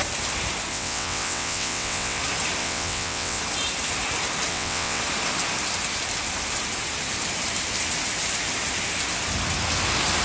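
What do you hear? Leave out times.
Heavy rain pouring steadily onto wet streets, a continuous hiss of downpour.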